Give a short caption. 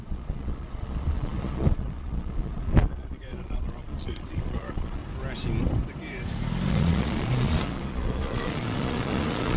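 1924 Bullnose Morris Cowley's four-cylinder engine driving the open car along the road.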